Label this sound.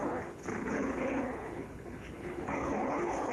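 puppy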